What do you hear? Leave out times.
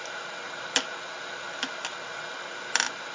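Scattered light clicks and taps, about seven of them spread unevenly, from metal tweezers and a soldering iron tip handling a small surface-mount chip on a circuit board. Under them is a steady hiss.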